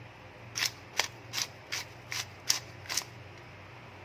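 A small seasoning shaker shaken in seven quick, even strokes, about two to three a second, each a short sharp rattle.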